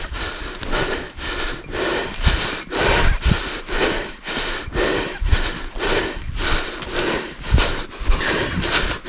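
A person breathing hard and fast while on the move, about two breaths a second, with a few low footstep thuds.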